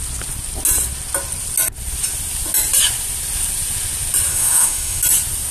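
A metal spatula stirs and scrapes shredded red cabbage around a stainless steel pot, with short, irregular strokes every half second to a second. A steady sizzle of frying runs underneath.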